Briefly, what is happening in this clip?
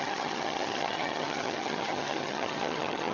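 Diesel locomotive horn sounding three short blasts.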